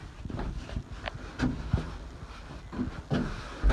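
Rustling and light knocks as padded saddle pads are handled and laid onto a trailer's saddle rack, with a dull bump near the end.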